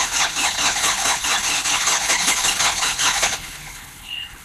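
Off-road 4x4's engine running close by with a fast, rhythmic pulsing, over a steady low hum. The pulsing drops away about three and a half seconds in, leaving a quieter steady running sound.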